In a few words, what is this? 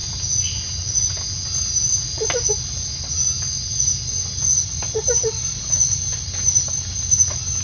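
frog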